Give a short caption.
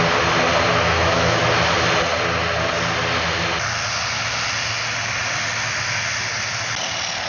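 Twin turboprop engines of an NC-295 (CN-295) transport aircraft running on the ground, a loud, steady propeller drone with a buzzing hum.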